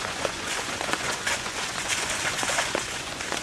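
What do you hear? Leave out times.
Steady rain pattering.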